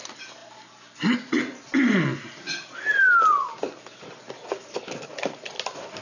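Plastic packaging being handled and pulled apart, a scatter of small clicks and crinkles, with a loud cough twice around one and a half seconds in and a short squeak that falls in pitch a moment later.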